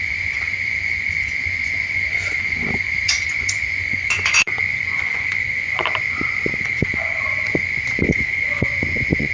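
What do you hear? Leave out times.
An insect trilling on one steady high note throughout.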